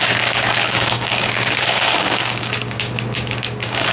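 Plastic snack bag of Candy Pop popcorn crinkling and crackling steadily as it is gripped and pulled hard at the top to force it open.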